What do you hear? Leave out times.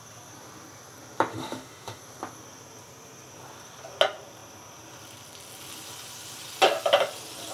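A thin metal utensil scrapes and clinks against a white nonstick frying pan in several short bursts as it pushes a pat of melting butter around.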